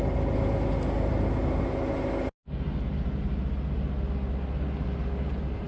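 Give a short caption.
Diesel machinery running steadily: a tractor driving a Patz vertical TMR mixer, its twin screws turning as hay is dumped in, with a Kubota skid steer loader's engine running alongside.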